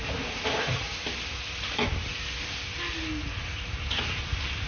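Pork and banana-stem pieces sizzling in a hot wok while a metal spatula stirs them, with sharp clinks of the spatula against the wok, the loudest about two seconds in.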